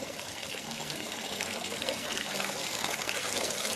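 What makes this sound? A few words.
fountain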